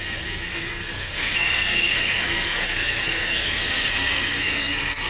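A chorus of insects calling in steady, high held tones, growing louder about a second in.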